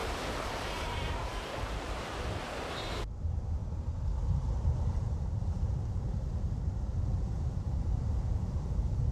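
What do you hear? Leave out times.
Sea waves and splashing as sea lions swim at the surface.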